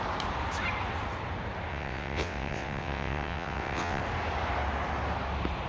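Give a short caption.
Tennis balls struck by rackets and bouncing on the court.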